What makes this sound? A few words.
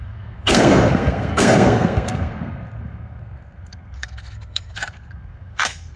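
rifle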